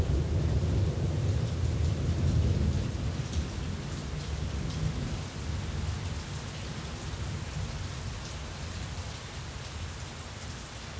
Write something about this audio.
Sound effects > Natural elements and explosions
Rainstorm, Lightning & Thunder 2
Heavy rainstorm with occasional lightning bolts and thunder. Recorded in Tulsa, OK on the evening of September 20, 2025.
bolt, lightning, lightning-bolt, rain, rainstorm, storm, thunder, thunderstorm, weather